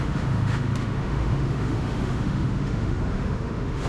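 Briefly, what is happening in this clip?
Road traffic noise: a steady low engine rumble from passing vehicles, with a few light clicks.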